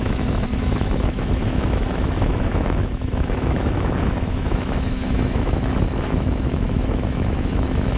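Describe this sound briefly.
3DR Iris+ quadcopter's brushless motors and propellers running in flight, a steady hum and high whine heard from the drone's own camera, with wind rushing over the microphone.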